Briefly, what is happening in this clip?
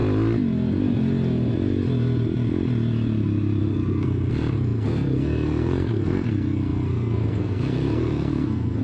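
SSR pit bike's small air-cooled four-stroke single-cylinder engine running under the rider, revving up and falling back again and again as it is ridden around a dirt track.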